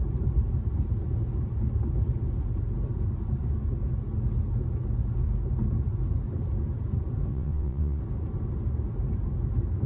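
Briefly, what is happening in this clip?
Steady low rumble of a car driving on a wet freeway, heard from inside the cabin: tyre and road noise with the engine underneath.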